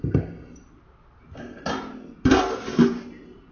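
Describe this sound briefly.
Stainless steel bowl and lid knocking and clinking: scattered ringing knocks as the palm seeds soaking in water are handled in the bowl.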